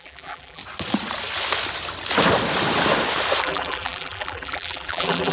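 Swimming-pool water splashing and sloshing, with a louder splash about five seconds in as a German shorthaired pointer leaps into the pool.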